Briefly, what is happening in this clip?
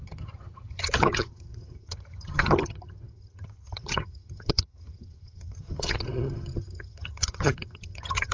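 Seawater heard through a camera held under the surface beside the boat.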